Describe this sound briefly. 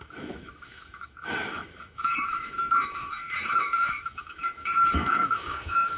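A bull pawing and goring loose soil with hooves and horns: repeated scrapes and soft thuds of earth, with a jingling, bell-like ringing that comes and goes as it moves its head.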